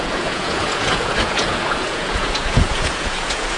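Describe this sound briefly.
Steady rush of running water.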